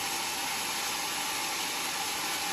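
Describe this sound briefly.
Vertical band sawmill running steadily without cutting, a constant whirring hiss.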